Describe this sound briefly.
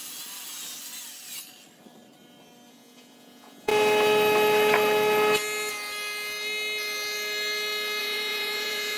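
Handheld circular saw cutting through a thick red hardwood slab, running with a steady whine.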